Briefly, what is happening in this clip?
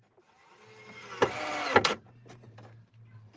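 People talking in stretches, over a steady low hum.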